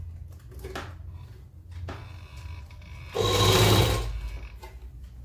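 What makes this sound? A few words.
sewing machine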